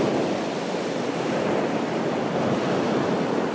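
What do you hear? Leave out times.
Ocean waves washing onto a shore.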